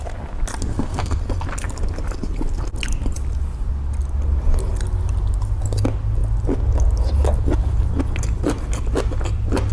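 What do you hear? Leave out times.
Close-miked chewing and biting of lo mein noodles and fried chicken, with many short crunchy clicks.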